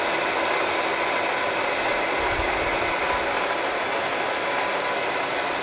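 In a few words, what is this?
machinery noise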